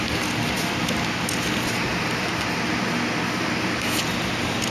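Steady background hiss with a low hum, broken by a few faint clicks.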